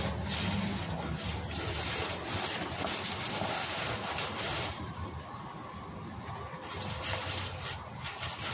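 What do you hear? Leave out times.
Cardboard boxes rustling and scraping against each other and against leafy branches as they are fitted over a small tree, with irregular crackles and a few quieter pauses.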